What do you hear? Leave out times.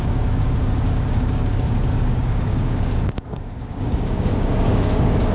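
1971 Crown Supercoach tandem-axle school bus driving down the road, heard from inside the cabin: a steady low engine drone mixed with road and body noise.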